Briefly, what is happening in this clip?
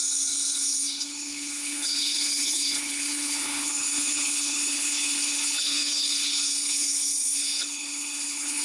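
A drill running with a steady whine and hiss as it drills holes in a metal siren housing. Its pitch sags briefly a few times as the bit bites.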